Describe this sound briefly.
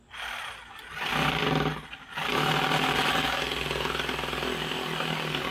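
Reciprocating saw (Sawzall) cutting through the top of a wooden post in three runs.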